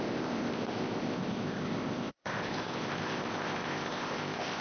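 Rain falling steadily, an even hiss. The sound cuts out completely for a split second about halfway through.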